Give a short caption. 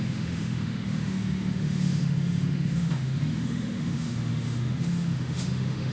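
A vehicle engine running steadily, its pitch shifting now and then, with faint rustling and crackling of dry hay being pulled by hand from a bale.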